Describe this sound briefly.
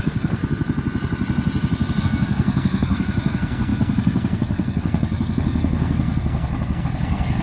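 Tandem-rotor CH-47 Chinook helicopter flying low and hovering over water: a loud, steady, rapid rotor chop with a thin high turbine whine above it.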